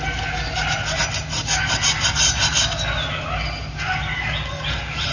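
Metal tool scraping and rasping burnt carbon off the steel baffle plate of a two-stroke three-wheeler silencer, in quick repeated strokes.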